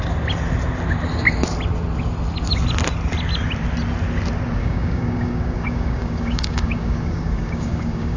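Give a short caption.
Quails foraging in grass: scattered short pecking clicks and brief soft chirps over a steady low rumble.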